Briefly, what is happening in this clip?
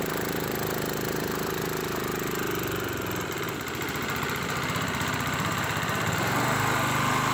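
A homemade mud motor's Harbor Freight air-cooled vertical-shaft engine runs under throttle, driving the long-tail prop so the boat is underway, with water wash behind.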